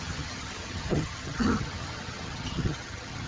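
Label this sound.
wind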